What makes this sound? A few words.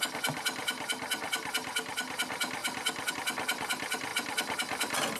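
golf cart engine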